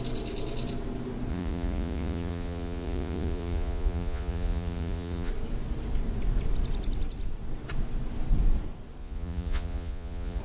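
A small marsh bird trilling in short, rapid bursts three times, over a steady low hum and rumble, with a few light clicks.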